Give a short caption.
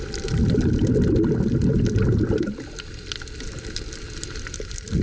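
Muffled underwater rushing of water, heard through a camera held below the surface.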